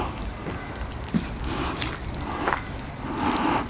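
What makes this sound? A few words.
breathing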